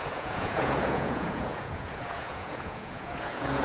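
Wind buffeting the microphone over the wash of sea water, swelling about a second in and again near the end.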